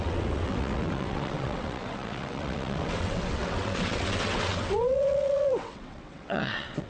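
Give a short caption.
Surf washing on the beach with some wind on the microphone.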